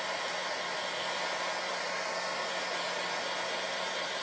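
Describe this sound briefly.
Craft heat tool blowing steadily over painted card, drying the paint on the crackle medium to speed up the crackling.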